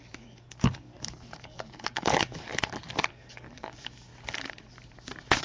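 Shiny plastic trading-card pack wrapper crinkling and crackling as it is handled and crumpled, in irregular crackles with a few sharper ones.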